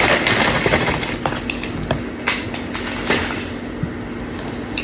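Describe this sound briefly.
Takeout food packaging being handled.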